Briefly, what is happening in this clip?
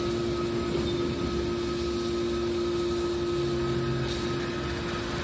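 Hydraulic scrap metal baler running: the pump hums steadily while the cylinders swing the press lid closed.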